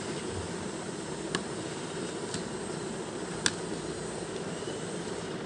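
Steady hum and hiss of a running room fan, with two brief sharp clicks from a pen and the book's pages being handled, about one and a half and three and a half seconds in.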